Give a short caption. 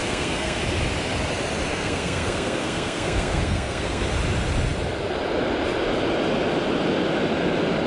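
Steady rushing of a mountain stream.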